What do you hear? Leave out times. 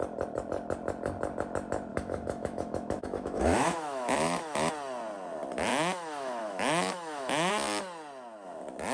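Small gasoline chainsaw started with two short pulls.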